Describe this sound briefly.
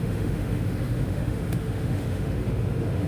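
Steady drone of running rooftop refrigeration and air-conditioning equipment, with a constant mid-pitched hum over a low rumble. A few short metallic clicks from tools on the fittings.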